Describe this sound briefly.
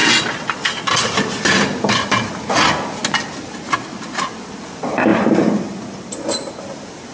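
A screwdriver clinking and scraping on the thin stamped-steel body of an old toy plane while it works at the tabs that hold the plane together: a run of sharp metallic clicks.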